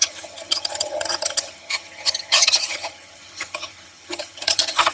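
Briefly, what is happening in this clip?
Plastic LEGO pieces clicking and tapping as a small AT-ST walker model is handled and its hinged legs are posed, with its feet set down on a studded baseplate. The sharp, irregular clicks come singly and in quick clusters, with light rubbing of fingers on plastic between them.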